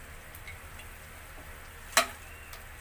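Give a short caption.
A metal spoon scooping pieces of sticky soy-glazed pork belly out of a stainless steel pan, with four sharp clinks of metal on the pan or plate.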